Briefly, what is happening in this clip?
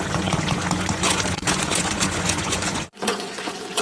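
Metal spatula stirring chicken and spices in a steel pot, with repeated clinks and scrapes against the pot, in several short clips cut together.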